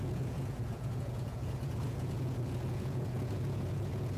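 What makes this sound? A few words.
race car engine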